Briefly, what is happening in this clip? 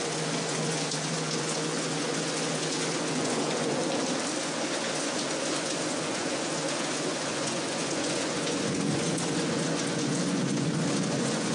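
Heavy monsoon rain pouring down steadily.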